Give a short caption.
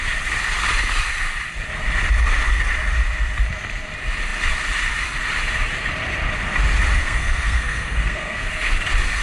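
Skis hissing and scraping over chopped, packed snow on a downhill run, with gusts of wind buffeting the camera microphone in low rumbles.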